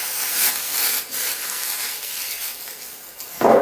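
Thin clear plastic bag rustling and crinkling as it is handled, with a short thump about three seconds in.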